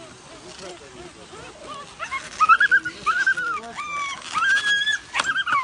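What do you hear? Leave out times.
A puppy trapped in a hole in a wall whimpering.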